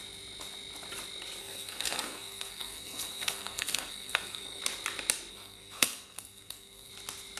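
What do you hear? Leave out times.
Cardboard shipping box being handled and turned over: scattered taps, scrapes and crinkles of the carton and its paper wrapping.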